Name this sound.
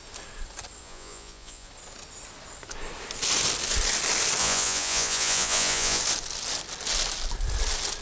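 rustling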